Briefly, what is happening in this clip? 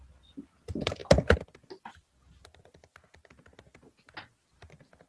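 Computer keyboard typing: a quiet, irregular run of key clicks.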